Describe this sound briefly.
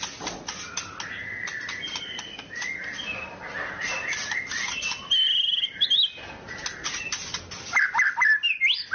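White-rumped shama (murai batu) singing: a varied, continuous stream of rising and falling whistled sweeps mixed with rapid clicking chatter.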